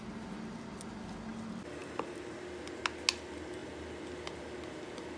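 Mango juice mixed with condensed milk being poured from a glass bowl onto whipped cream in a plastic tub: a quiet pour with a few light clicks, over a steady low hum.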